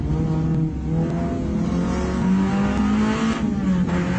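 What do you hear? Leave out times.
Toyota 3SZ-VE 1.5-litre four-cylinder engine in a Daihatsu Gino race car, heard from inside the cabin, pulling hard out of a corner after lifting off.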